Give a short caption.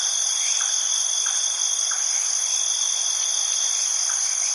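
Chorus of crickets trilling steadily, layered at several high pitches, with faint short clicks scattered through it.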